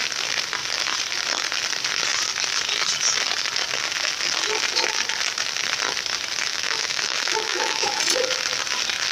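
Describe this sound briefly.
Light rain falling, a steady fine crackling patter of drops.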